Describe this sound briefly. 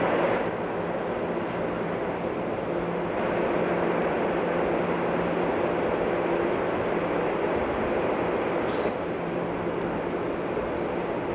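Steady hum and rushing noise of a Puyuma tilting train (TEMU2000) standing at the platform, with a low steady drone throughout.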